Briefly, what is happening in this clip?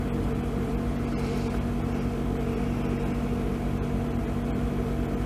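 A steady machine hum with several constant tones runs throughout.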